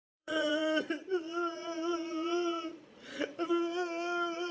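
A man's exaggerated wailing cry: two long held wails with a wavering pitch, broken by a short breath a little after three seconds in.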